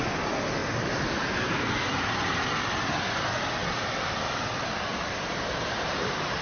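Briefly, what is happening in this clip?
Waterfall rushing: a steady, even roar of water tumbling over rock ledges.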